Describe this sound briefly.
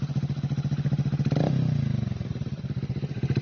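100cc single-cylinder motorcycle engine running through a TWPO Dolphin aftermarket exhaust for a sound test. It idles with a steady rapid beat.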